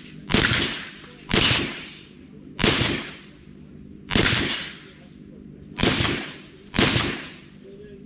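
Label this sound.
gunshot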